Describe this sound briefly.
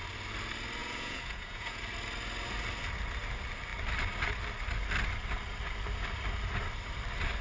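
Wind rumble over the microphone of a moving motorcycle, with the Yamaha XT1200Z's parallel-twin engine underneath, its pitch rising and falling through the bends.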